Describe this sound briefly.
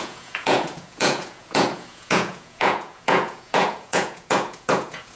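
Small hammer tapping repeatedly. A few light taps come first.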